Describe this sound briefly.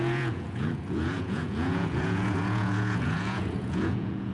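Several monster truck engines revving hard, their pitch climbing and falling again and again as the trucks drive across the dirt.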